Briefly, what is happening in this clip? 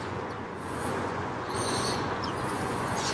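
Small garden songbirds chirping around feeders: many short, high calls scattered through the whole stretch, over a steady background hiss.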